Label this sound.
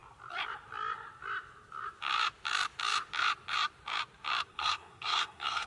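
animal call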